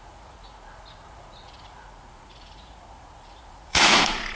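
A single shot from a Savage Mark II TR bolt-action .22 LR rifle firing standard-velocity SK Pistol Match ammunition, about three and a half seconds in, sharp and loud with a short echo, followed by a couple of clicks from the bolt being worked. Faint bird chirps sound before the shot.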